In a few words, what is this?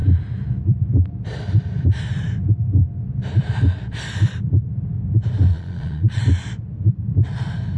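breathing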